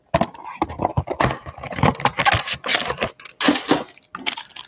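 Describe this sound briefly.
Plastic wrapping being torn and crinkled off a football trading-card box.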